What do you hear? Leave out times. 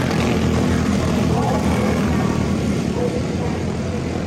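A pack of Senior Honda quarter midget race cars running their small single-cylinder engines at racing speed around a short oval.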